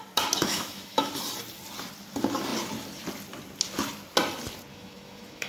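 A metal spoon stirring pieces of chicken and thick ground masala paste in a metal pot, with irregular scrapes and knocks against the pot, over a light sizzle of frying. The strokes thin out after about five seconds.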